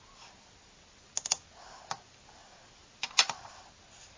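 Small sharp metal clicks of tools and fingers working a brass fusee pocket-watch movement while its pins are removed. A quick cluster comes about a third of the way in, a single click near the middle and another cluster about three quarters through, over soft rustling.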